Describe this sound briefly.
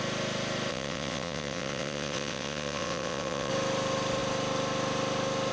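An engine running steadily at an even pitch.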